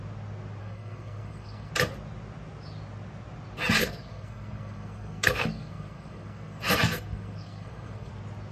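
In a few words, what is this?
spraying oil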